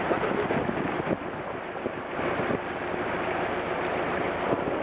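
A boat's motor running steadily under a continuous hiss of wind and breaking surf.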